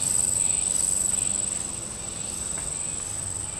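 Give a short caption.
Insects droning steadily in a high, continuous tone, with faint footsteps on the trail.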